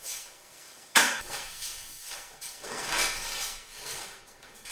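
Handling noises: a sharp knock about a second in, then scraping and rustling, with another swell of rustling around three seconds.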